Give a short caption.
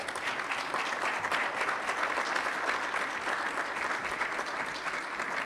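Audience applauding.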